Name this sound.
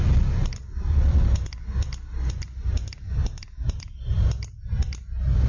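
computer mouse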